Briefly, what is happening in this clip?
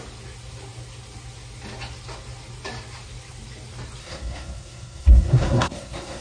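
Metal baking pans clattering as they are handled.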